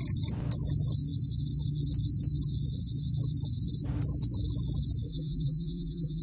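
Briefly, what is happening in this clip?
A Rurugom cricket (루루곰귀뚜라미) singing at 28 °C.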